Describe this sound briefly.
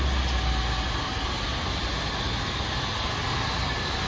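Road traffic on a city street: a steady hum of passing cars.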